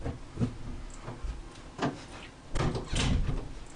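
A door being handled and a person walking into the room: a run of knocks and thuds, the loudest cluster about three seconds in.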